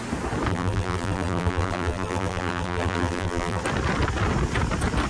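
Wind buffeting the microphone aboard a boat on open water: a dense, rumbling rush broken by rapid crackles.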